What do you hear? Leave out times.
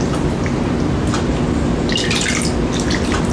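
Soup broth spooned from a stainless steel pot into a ceramic bowl: several short splashes and drips as each spoonful pours in, with a faint steady background between them.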